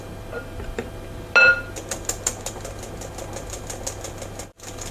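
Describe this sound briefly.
Cake flour being sifted through a mesh sieve over a glass bowl.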